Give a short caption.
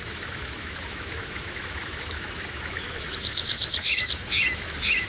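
Songbirds singing.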